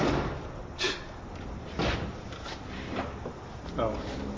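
A Dodge Durango's rear liftgate slams shut with one loud thud at the start, followed by a few faint knocks.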